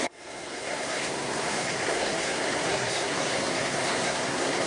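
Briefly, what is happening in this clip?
Steady, dense hiss of rain falling.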